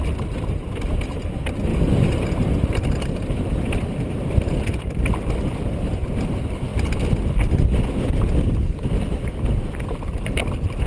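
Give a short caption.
Mountain bike rolling down a rocky trail: a steady rumble of wind buffeting the action camera's microphone, with frequent rattles and knocks as the bike jolts over the stones.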